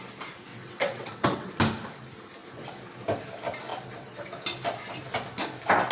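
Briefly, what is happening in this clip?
A metal utensil knocking and scraping against a cooking pot in irregular clinks, some ringing briefly, as pieces of egg-coated bread are pricked and pushed down in boiling cane-sugar syrup.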